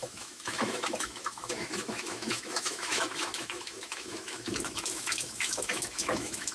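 Young pigs eating from a tyre feeder: quiet, irregular chomping and smacking as they chew, somewhat busier about four and a half to six and a half seconds in.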